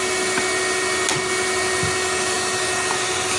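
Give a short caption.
Bee vacuum running steadily, a loud even rush with a few held whining tones, its hose sucking up honey bees from beneath a floorboard.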